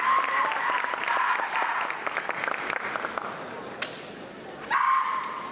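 Kendo kiai: drawn-out shouted cries from the fencers at close quarters, amid many sharp clacks. A second loud, held kiai starts about four and a half seconds in.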